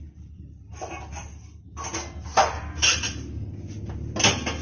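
Stainless-steel dishes and utensils clanking and knocking as they are handled at a kitchen counter: a couple of sharp clanks two and a half to three seconds in, and the loudest clatter near the end.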